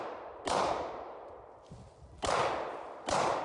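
Handgun shots, four of them, unevenly spaced: one right at the start, one under a second in, and two close together near the end. Each crack is followed by a short ringing echo that dies away.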